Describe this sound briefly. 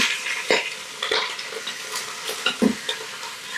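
Turkey wings sizzling in hot oil in an Instant Pot's inner pot on the sauté setting, as they are turned with tongs that click and knock against the pot.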